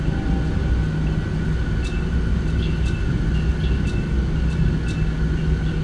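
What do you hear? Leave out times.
Steady low rumble and hum of running machinery.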